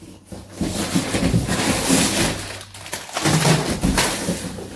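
Rustling and scattered light knocks of papers and school books being handled and sorted, starting about half a second in, pausing briefly, then going on.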